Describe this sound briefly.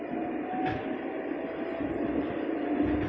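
Moscow metro train pulling away from a station, heard from inside the car: the traction motors' whine rises slowly in pitch as the train speeds up, over a growing rumble of wheels on rail.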